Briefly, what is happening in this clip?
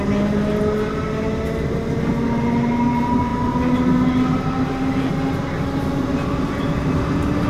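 Class 455 electric multiple unit accelerating, heard from inside the carriage: traction motor whine climbing steadily in pitch in several overlapping rising tones, over a steady wheel-and-rail rumble with clickety-clack from the rail joints. The sound grows slowly louder as the train gathers speed.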